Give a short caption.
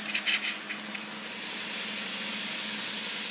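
Airbrush spraying water with a steady hiss of air, fed at low pressure by a homemade 12 V DC compressor pump run at 6 V, whose motor hums steadily underneath.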